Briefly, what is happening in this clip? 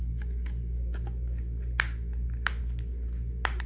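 Sharp plastic clicks as an LG Neon GT365 phone's battery cover is snapped back on and the handset handled.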